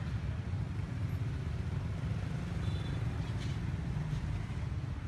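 Outdoor street ambience dominated by a steady low engine rumble of road traffic, with a few faint clicks about three and a half seconds in.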